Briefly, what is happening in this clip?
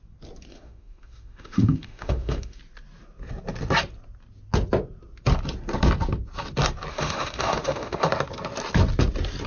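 Hand work with tools and parts: irregular knocks and clunks.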